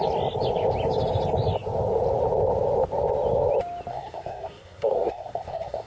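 Amateur radio transceiver: hiss heard through a narrow receive filter, then, about four seconds in, a steady Morse code tone keyed in dots and dashes, broken once by a short return of the hiss. Birds chirp faintly in the first couple of seconds.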